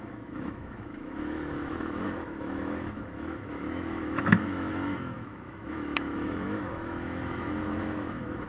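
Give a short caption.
Motorcycle engine running as it is ridden along a dirt trail, its revs rising and falling as the throttle opens and closes.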